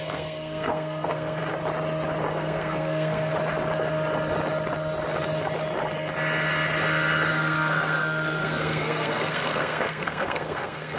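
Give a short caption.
Outboard motor of a small motorboat running at a steady pitch while underway, with wind noise on the microphone.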